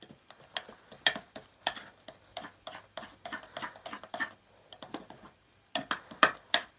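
Metal spoon stirring a thick, sticky mix of petroleum jelly and oils in a bowl: irregular clicks and scrapes of the spoon against the bowl, with a few sharper knocks near the end.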